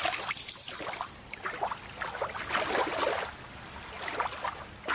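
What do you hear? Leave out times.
Lake water splashing and lapping in the shallows.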